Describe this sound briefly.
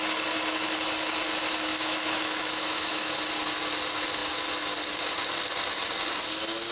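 DX-CD2 disc destruction device running a cycle on a DVD half to erase its information layer. Its motor whine rises as it spins up, holds steady under a loud hiss for most of the cycle.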